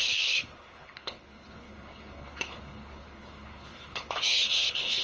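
Two loud hissing bursts, one at the start and one near the end, with a few light clicks of plastic toy bricks being handled in between.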